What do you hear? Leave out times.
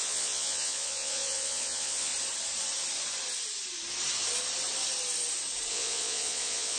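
Handheld electric ULV cold fogger running, its blower motor whining steadily under a loud hiss of spray.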